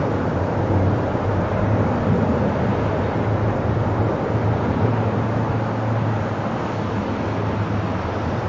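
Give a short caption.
Diesel-hauled MBTA commuter train pulling away down the line.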